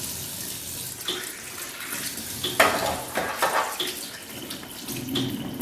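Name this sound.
kitchen tap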